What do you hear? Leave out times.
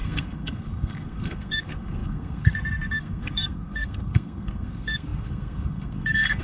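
Handheld metal-detecting pinpointer beeping in runs of short, high, steady-pitched tones as it is probed through loose soil in a dig hole, signalling metal in the soil.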